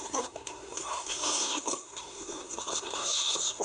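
Close-miked eating: an irregular run of wet lip smacks, sucking and chewing clicks as tender braised chicken meat is bitten and pulled off the bone.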